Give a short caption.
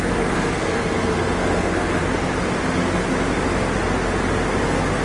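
Steady hum and rumble of a Taiwan Railways electric multiple-unit train up close, with a constant low drone.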